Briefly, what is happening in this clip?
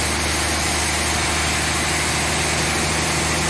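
Band sawmill running steadily with a constant mechanical hum, its blade sawing through a large suar (rain tree) log.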